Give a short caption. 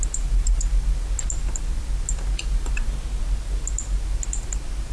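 Computer mouse clicking, many quick sharp clicks at irregular intervals, over a steady low hum.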